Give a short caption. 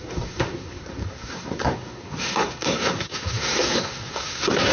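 Cardboard shipping box being opened and handled: irregular thumps, knocks and scrapes of cardboard flaps, with rustling of plastic wrap.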